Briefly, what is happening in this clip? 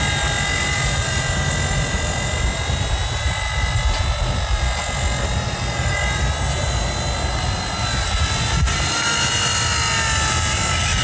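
Small E129 radio-controlled helicopter's electric motor and rotor whining.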